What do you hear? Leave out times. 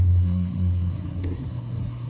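Hands handling and fitting statue parts into a base: small clicks and taps.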